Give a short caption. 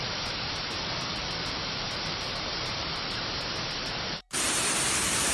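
A waterfall and the rapids below it rushing over boulders: a steady, even rush of water.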